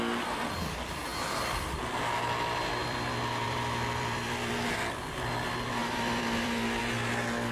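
Vorwerk Kobold vacuum cleaner running steadily on its lowest power setting, its handheld upholstery nozzle drawn across a fabric sofa, with a brief dip in level about four and a half seconds in.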